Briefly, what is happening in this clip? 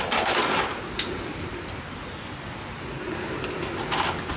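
Dry jungle vine rustling and scraping in short, scattered bursts as it is untangled and pulled by hand. A bird calls in the background.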